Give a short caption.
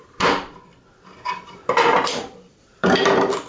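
Melamine-faced chipboard mould walls being pried and knocked off a cast resin-and-wood block with a thin metal tool, giving irregular clattering knocks and scraping. Removed boards are set down on the wooden bench.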